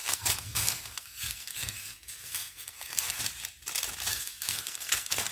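Small plastic zip-lock bags of rhinestones crinkling irregularly as they are handled.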